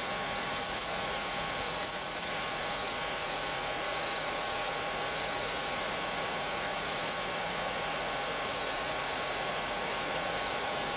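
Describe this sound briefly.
Cricket chirping at night.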